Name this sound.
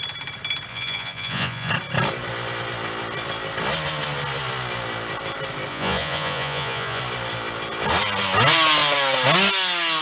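motorcycle engine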